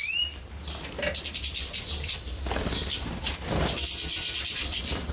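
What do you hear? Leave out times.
Small finches bathing in a shallow water tray: bouts of splashing and wing-flapping.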